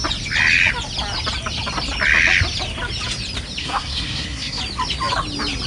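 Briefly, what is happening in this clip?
A flock of free-range chickens clucking and calling, over a continuous chatter of short, high chirps.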